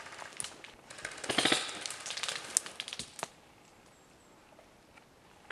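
Airsoft guns firing in short rapid bursts and scattered single shots, dying away about three seconds in, with a couple of faint clicks after.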